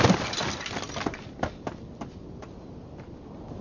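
Something shattering: a sudden crash at the start that fades over about a second, followed by a scatter of small sharp clinks, like fragments falling and settling, over the next two seconds.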